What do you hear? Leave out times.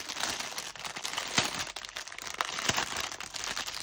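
Clear plastic wrapping crinkling and crackling as it is handled and pulled open around a bundle of small plastic bags of diamond-painting drills, with many sharp, irregular crackles throughout.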